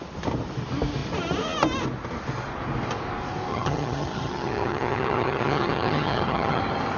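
Sounds of a stopped car: a steady low rumble with several sharp clicks and knocks, and a short wavering squeak about a second in.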